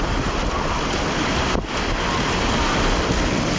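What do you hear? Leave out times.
Whitewater rapid rushing: a steady, dense roar of churning river water, with wind noise on the microphone.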